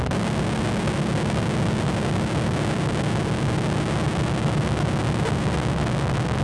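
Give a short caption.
Loud, dense droning soundtrack with steady, engine-like low tones held underneath.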